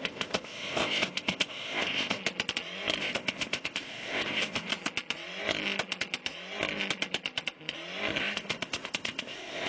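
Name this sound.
car exhaust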